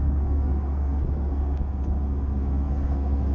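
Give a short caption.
Supercharged 1.6-litre Mazda Miata (Jackson Racing M45) lifting off for a gear change, with a short hiss from the blow-off valve as the throttle closes.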